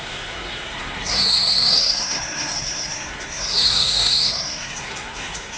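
Two loud high-pitched squeals over steady street noise. The first starts about a second in and lasts about a second and a half; the second comes about a second later and is shorter. Each dips in pitch and rises again.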